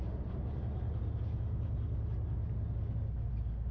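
A 61-foot sportfishing boat's engines running steadily under way, a loud, even low rumble, with wind and water noise on the microphone.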